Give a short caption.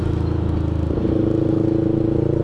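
Yamaha MT-25's parallel-twin engine running through an R9 H2 full-system aftermarket exhaust, heard from the rider's seat on the move. The revs rise and fall over and over.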